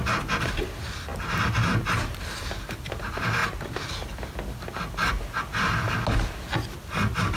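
Narex bevel-edge chisel paring the edge grain of a white oak block by hand: quiet, intermittent scraping cuts, with a sharper click about six seconds in.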